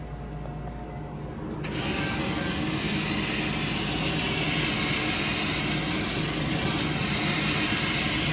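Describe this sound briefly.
A laser cutter starting a cutting job: a low hum comes on first.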